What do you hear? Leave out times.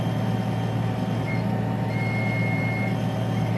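Kubota U25 mini excavator's diesel engine running steadily under load, driving the hydraulic drive head that screws a helical pier into the ground. An intermittent high-pitched beeping tone comes and goes irregularly over the first two-thirds.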